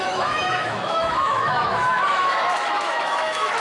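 Crowd of spectators chattering and shouting, many voices overlapping at a steady level.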